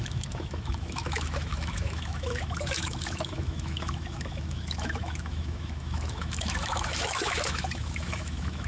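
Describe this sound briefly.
River water lapping and splashing against shoreline rocks, with irregular louder splashes.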